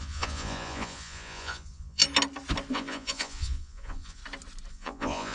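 Metal clicking and clinking of a wrench working the oil-pan drain plug loose on a John Deere 6820 tractor: a rapid, uneven run of sharp clicks starting about one and a half seconds in.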